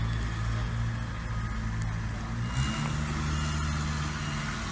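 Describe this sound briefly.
Diesel engine of a wheel loader running steadily.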